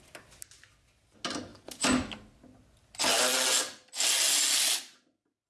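Ratchet wrench driving a socket on a long extension, loosening the Allen-head bolts that hold a headlight level sensor to its bracket. A few clicks and knocks come first, then two runs of fast ratcheting of about a second each.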